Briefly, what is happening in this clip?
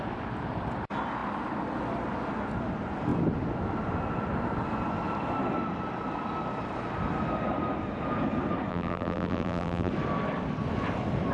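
Jet airliner engines at takeoff power: a loud, steady roar.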